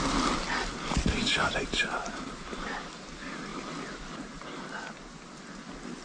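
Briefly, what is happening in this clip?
Hushed woods while a rifle is held on a bird.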